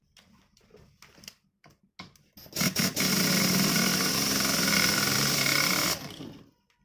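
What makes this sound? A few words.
power driver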